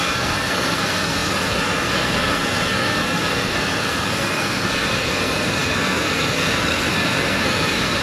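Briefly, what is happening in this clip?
High-velocity dog grooming dryer blowing air at a steady level, with a whine in the rush of air, as it dries a small dog's coat.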